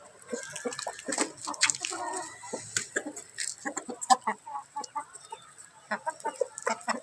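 Chickens clucking faintly in short, scattered calls, with soft clicks mixed in.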